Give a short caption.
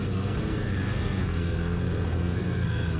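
Taiga Varyag 550 snowmobile's two-stroke engine running under way, the revs rising and falling continually.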